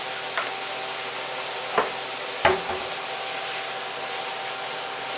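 Diced bacon and chicken breast sizzling in a frying pan in their own bacon grease, with no added oil. Three sharp knocks of the spatula and seasoning container, the last the loudest, come about half a second, two seconds and nearly three seconds in.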